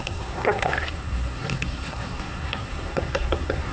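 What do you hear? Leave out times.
A spoon stirring a thin sauce in a bowl: irregular clicks and scrapes of the spoon against the bowl, with a few louder wet stirring strokes.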